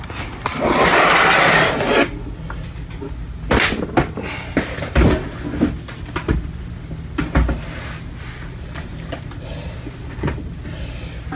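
Hands opening a trading-card blaster box and its packs: a rustle of wrapping about half a second in lasting a second or so, then scattered taps and clicks of cardboard and cards.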